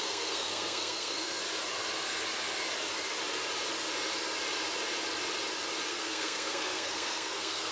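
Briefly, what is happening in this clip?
Pet hair blower running steadily, air rushing from its hose nozzle onto a wet dog's coat, with a low hum underneath.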